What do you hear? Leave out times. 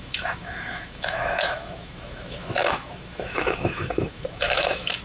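Chewing and crunching of Takis rolled tortilla chips close to the microphone: irregular crunches.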